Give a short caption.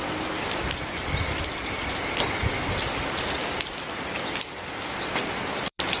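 Steady rain falling, a dense even hiss flecked with individual drops ticking.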